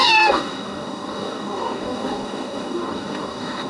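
A kitten gives one short, loud, high-pitched meow lasting about half a second, its pitch dipping at the end.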